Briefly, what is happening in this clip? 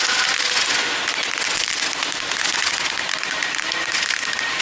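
Jiffy Pop popcorn popping inside its foil-covered pan over campfire coals: many quick, sharp pops coming thick and fast, over the scraping rustle of the pan being shaken.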